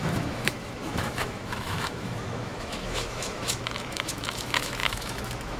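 Dried shiitake mushrooms and chunks of vegetable being piled by hand into a stainless-steel mesh stock basket: irregular light clicks, knocks and crackles.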